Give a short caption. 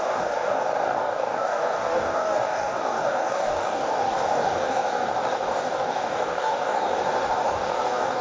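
An MCI D4500 coach's Detroit Diesel Series 60 engine running with a steady drone, heard from inside the bus. The recording is processed to cancel passengers' talk, so it sounds odd.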